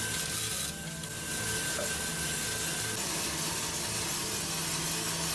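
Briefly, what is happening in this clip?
Homemade coffee roaster running: a steady rush of air from its exhaust blower, with a rhythmic scraping from the machine underneath.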